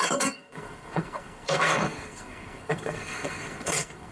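Steel parts being handled on a tool and cutter grinder table: a few metal clinks and knocks as a turned steel hub is lifted off and a carbide-tipped circular saw blade is set down, with a louder knock a little before two seconds in and a sharp clink near the end.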